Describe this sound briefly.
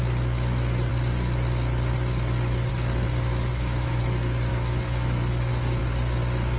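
Boat engine running steadily under way, a constant low drone that holds the same pitch throughout.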